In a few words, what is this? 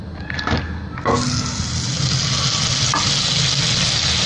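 butter sizzling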